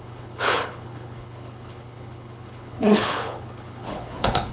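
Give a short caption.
A man breathing hard while straining through push-ups.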